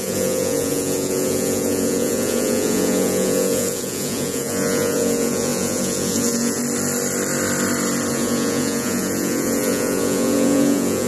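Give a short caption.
Fujita bench grinder's electric motor running with a steady multi-tone hum while a steel sword blade is held against the spinning polishing drum on its shaft, the sound swelling and easing as the blade is worked.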